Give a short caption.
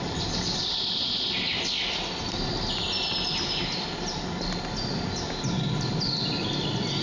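Songbirds singing: a run of quick high trills and chirps, one phrase after another, over a low steady background rumble.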